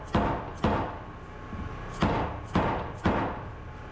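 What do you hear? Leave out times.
Hammer driving a steel roll pin into a Dana 44 differential carrier to lock the spider-gear cross pin, metal on metal with a ringing note.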